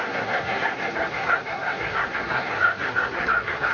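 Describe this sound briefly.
O-scale model trains running on a layout: a steady mechanical whir of locomotive motors and gearing, with fine rapid clatter of wheels on track.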